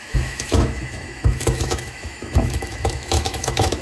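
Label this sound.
clicks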